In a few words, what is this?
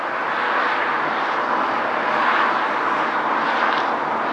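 road traffic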